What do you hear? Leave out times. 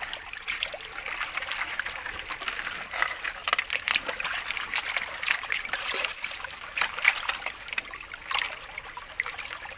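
Water sloshing and trickling as a black plastic gold pan is swirled and dipped in a shallow muddy creek, washing sand and gravel out over its riffles, with many small crackles.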